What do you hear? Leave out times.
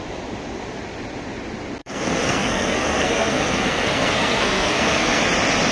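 Rushing river water: a steady flowing stream.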